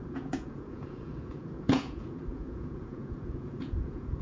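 Small clicks and taps of an Allen key and screw as a screw is driven into the rear of a SABRE M20 blaster shell, with one sharp, louder click about two seconds in, over a steady low room hum.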